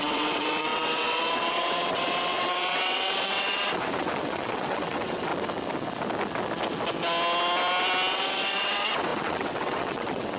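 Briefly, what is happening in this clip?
Onboard sound of a superkart's DEA 250cc two-stroke engine at full throttle, its pitch climbing through the gears with several upshifts.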